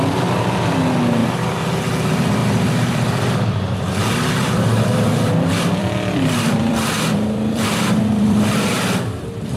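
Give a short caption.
Mud-bogging truck engines revving hard through a mud pit, the pitch rising and falling again and again.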